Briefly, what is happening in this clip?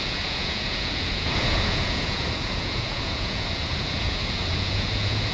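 Steady rush of fast-flowing mountain water, an even unbroken noise with a continuous high-pitched hiss over it.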